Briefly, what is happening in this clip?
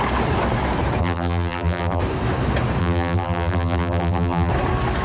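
Heavy diesel earthmoving machinery running steadily, with a few sharp metallic clanks.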